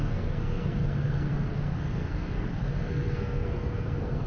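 Steady low hum and hiss of a Guangzhou Metro Line 22 train standing at an underground platform, with station ventilation. A faint whine fades out near the start and returns about two and a half seconds in.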